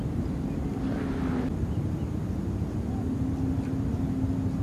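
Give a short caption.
Steady low drone of a distant motor, a continuous hum over low rumbling.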